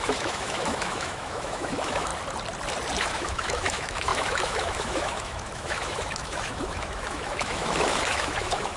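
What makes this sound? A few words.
river water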